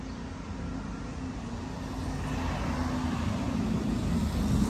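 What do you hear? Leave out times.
A small hatchback car driving past close by.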